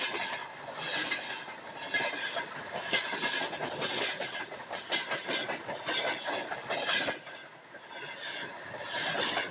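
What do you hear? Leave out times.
Freight train wagons rolling directly over a microphone lying between the rails.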